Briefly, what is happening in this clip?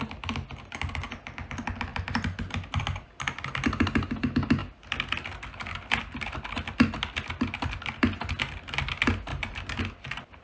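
Typing on a NovelKeys NK87 mechanical keyboard with silk yellow linear switches and silicone dampening pads, set on a cloth desk mat: a quick, continuous run of soft keystrokes with a few brief pauses. A nicely dampened sound, though the desk beneath still adds a drum-like resonance.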